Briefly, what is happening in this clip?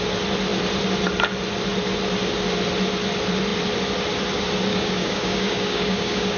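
Table saw and shop dust collection running steadily: a constant machine hum with two steady tones under an even rushing noise. A few faint clicks of wooden pieces being set into the fixture.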